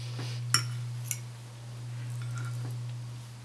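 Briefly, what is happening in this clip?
Knife and fork clinking and scraping on a plate: about ten sharp clicks in clusters, over a steady low hum that swells and fades.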